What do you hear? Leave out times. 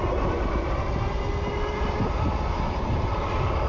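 Super73 ZX electric bike on the move in traffic.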